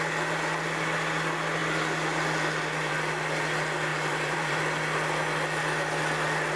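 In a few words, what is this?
blender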